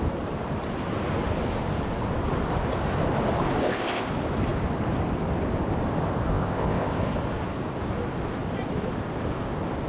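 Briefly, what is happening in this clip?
Ocean surf: waves breaking and washing around close to the microphone, a steady loud rush of water noise, with wind buffeting the microphone.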